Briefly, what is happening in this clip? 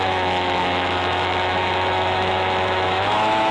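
Motor and propeller of a radio-controlled model airplane, heard up close from a camera on board: a loud, steady buzzing drone.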